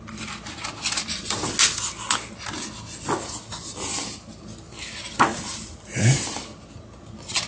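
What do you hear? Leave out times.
Thick glossy pages of a hardcover comic book being turned one after another: repeated paper swishes with sharp snaps as pages flip over.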